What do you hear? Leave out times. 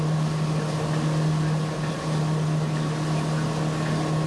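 Motorboat engine running at a steady towing speed, a constant drone with the rush of wind and churned water.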